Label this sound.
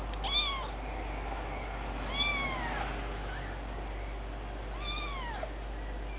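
kitten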